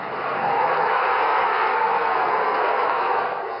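Football stadium crowd cheering a goal: a dense, steady roar that swells during the first second and eases slightly near the end.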